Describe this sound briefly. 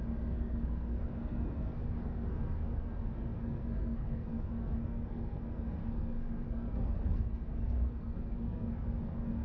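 Scania R500 truck driving on a highway, heard from inside the cab: the diesel engine and tyres make a steady low drone with a constant hum.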